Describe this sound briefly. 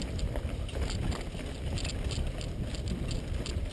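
Mountain bike rolling fast over a leaf-covered dirt singletrack. There is a steady low rumble of tyres and wind, with frequent clicks and rattles from the bike over bumps.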